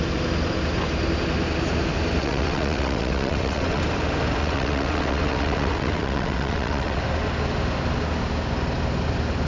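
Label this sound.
emergency vehicle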